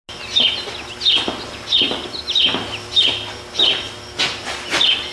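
A bird calling: a sharp, falling call repeated evenly about every two-thirds of a second, starting about half a second in.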